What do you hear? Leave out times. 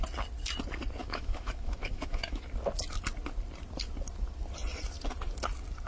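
A person chewing and biting food close to the microphone, with irregular wet clicks and mouth smacks, over a steady low hum.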